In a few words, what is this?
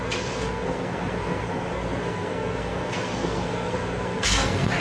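railcar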